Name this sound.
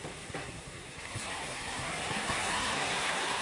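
waves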